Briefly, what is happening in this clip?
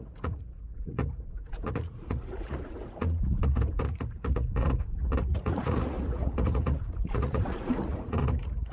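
Water lapping and slapping against the hull of a small wooden fishing boat, with scattered knocks and splashes as the boat rocks and the fisherman moves about inside it.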